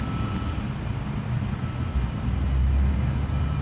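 A low, steady rumble that swells for a second or so past the middle.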